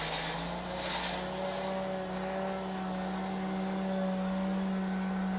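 Forage chopper driven by a small 6.5 hp stationary engine, running steadily at speed while shredding green corn stalks. The engine note sags briefly near the start as the stalks load it, and there are hissy bursts of chopping as the blades cut through the stalks in the first two seconds.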